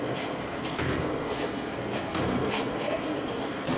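A practice broadsword striking a freestanding training dummy: three sharp knocks, about a second and a half apart.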